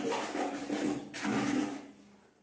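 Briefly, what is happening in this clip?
Handling noise from a plastic comb in wet hands.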